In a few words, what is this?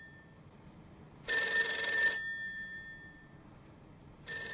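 telephone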